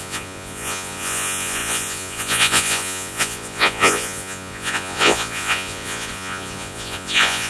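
Bare hands digging into wet, clumpy mud and breaking up the clods: irregular scraping and crumbling noises with a few sharp clicks, the loudest about five seconds in and another about seven and a half seconds in.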